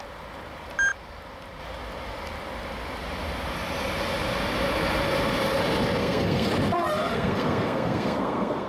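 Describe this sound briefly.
An electric locomotive hauling a coach passes.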